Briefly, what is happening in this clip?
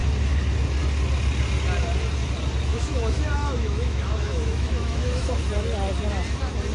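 Busy city street.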